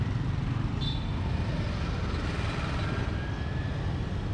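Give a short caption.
Street traffic: a steady low rumble of passing motor vehicle engines.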